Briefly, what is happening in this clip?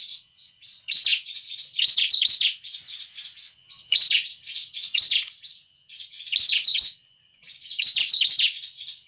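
Bar-winged prinia (ciblek) singing.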